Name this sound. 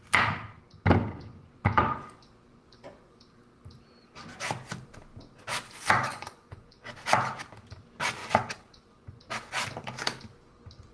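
kitchen knife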